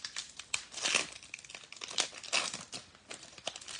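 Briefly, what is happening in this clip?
Trading-card pack wrapper being torn open and crinkled by hand: a few soft clicks.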